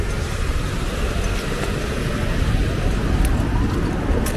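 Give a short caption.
Wind buffeting the microphone: a low, gusty rumble that swells and eases irregularly, with a few faint clicks and jingles over it.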